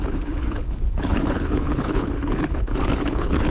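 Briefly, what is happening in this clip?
Chainless mountain bike coasting downhill on a rocky dirt trail: continuous wind noise on the rider's camera microphone with tyre rumble and frequent knocks and rattles from the bike over rough ground.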